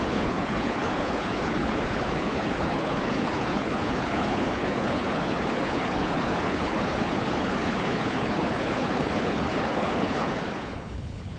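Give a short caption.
Steady rushing of a mountain waterfall.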